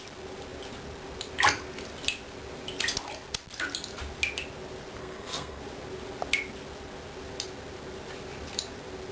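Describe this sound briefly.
Cat paddling and pawing in shallow bathwater: irregular small splashes and drips.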